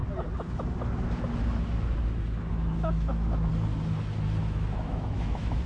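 Road traffic with a motor vehicle engine's low steady hum, clearest in the middle of the stretch, and a light hiss over it.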